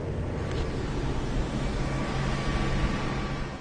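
Steady whirring of a desktop computer's cooling fans with a low hum, the machine running under load while plotting Chia in parallel.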